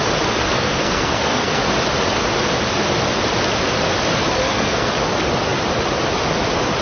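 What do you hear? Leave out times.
Waterfall pouring as a curtain of spray past a rock overhang, heard from close behind the falling water: a steady rushing hiss.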